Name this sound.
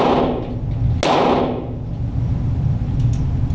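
pistol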